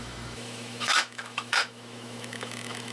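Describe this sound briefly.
Steel lathe gears being handled: a soft knock.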